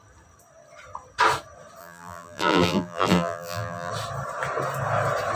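A glass pot lid set down on a ceramic cooking pot: a single knock about one and a half seconds in, then a short clatter of lid against rim about three seconds in, the loudest sound. After it a steady hiss with a low hum builds up.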